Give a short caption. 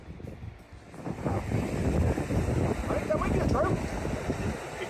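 River water splashing and sloshing in irregular bursts around hands holding a salmon in the shallows, with wind buffeting the microphone.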